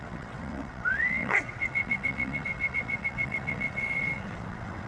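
A clear whistle rises in pitch, then breaks into a quick run of short notes on one pitch, about seven a second, and ends in a brief held note. A sharp click comes just as the rising note peaks.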